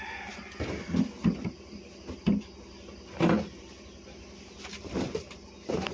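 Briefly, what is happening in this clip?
Scattered soft knocks and bumps as a small child moves about among balloons on the floor.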